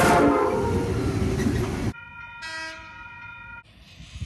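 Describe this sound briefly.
Diesel freight locomotive air horns sounding a string of about ten blasts, some long and some short.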